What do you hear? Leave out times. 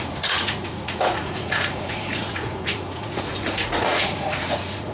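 Stiletto heels treading and grinding on chopped carrots, banana and kiwi on a tiled floor.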